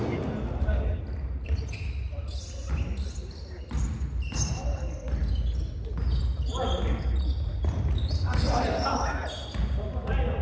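Basketball game play: a basketball bouncing on a wooden gym floor as it is dribbled up court, with irregular knocks and players' shouts.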